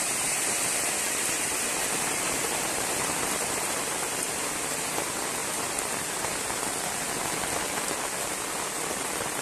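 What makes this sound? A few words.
rain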